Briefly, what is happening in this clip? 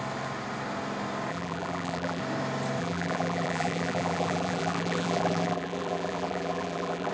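Diesel engine of heavy lifting machinery running steadily at a constant speed, a low even hum.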